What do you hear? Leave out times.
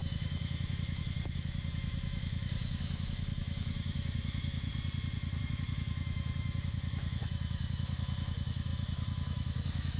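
ATV engine running steadily close by at a constant speed, with a steady high whine over the engine note.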